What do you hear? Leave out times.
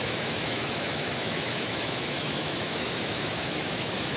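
Steady rushing of water from small waterfalls cascading over rocks into a pool.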